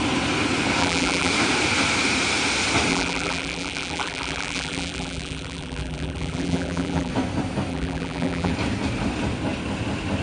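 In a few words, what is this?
dump truck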